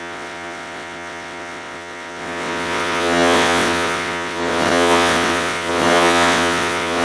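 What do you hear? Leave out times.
Petrol engine of a 2006 Hyundai Santa Fe (180 PS) revved in quick blips, each rising and falling in pitch and dropping back to idle. The revs come in groups of three or four.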